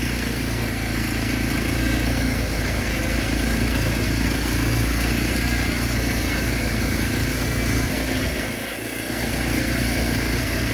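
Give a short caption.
Quad bike (ATV) engine running at steady riding speed on a paved lane.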